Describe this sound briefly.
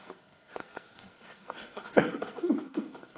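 A man's stifled, nervous laughter: short breathy giggles.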